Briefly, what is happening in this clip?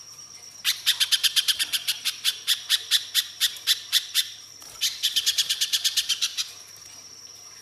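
Little spiderhunter (pijantung pisang) singing in bursts of rapid, evenly spaced sharp chipping notes.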